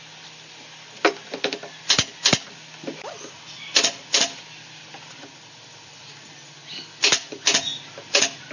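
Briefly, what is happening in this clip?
Pneumatic nail gun firing nails into wooden boards: a string of sharp shots, often two in quick succession, with pauses between as the gun is moved along.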